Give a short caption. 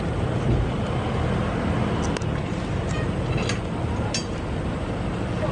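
Street traffic.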